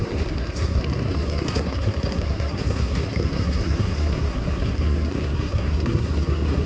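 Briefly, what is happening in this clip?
Diesel engine of a Mercedes-Benz OH 1526 coach running at a low steady rumble as the bus creeps up the ramp into a ferry.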